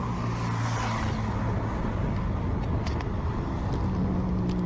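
Wind rushing over the camera microphone on a moving road bike, a loud, steady low rumble, mixed with the hum of a passing motor vehicle that swells briefly about a second in.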